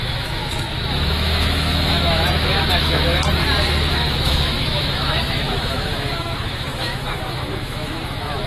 Walking in the traditional market
Yunlin County, Taiwan, 25 January